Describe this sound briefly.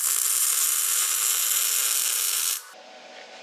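Welding arc crackling and hissing as beads are laid on a cast-steel Dana 60 axle housing.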